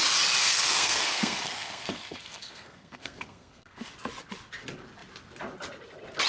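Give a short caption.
Angle grinder with a sanding pad running against pine pallet wood.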